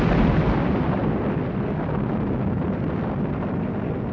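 A large explosion's long, deep rumble, loudest at the start and slowly dying away.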